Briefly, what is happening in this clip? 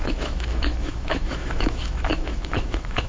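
Close-miked biting and chewing of a flaky-crusted egg tart: a run of crisp, crackly crunches and mouth sounds.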